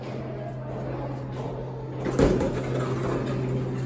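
Elevator doors opening about two seconds in, a sudden clunk followed by the rumble of the panels sliding, over a steady low hum.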